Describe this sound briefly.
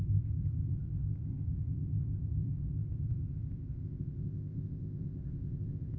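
Boeing 777-300 jet engines and airframe heard inside the passenger cabin as a loud, steady low rumble at high thrust, typical of the takeoff roll and climb.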